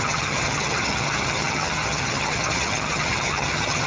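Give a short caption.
Small rock waterfall spilling into a garden pond: steady splashing and trickling water.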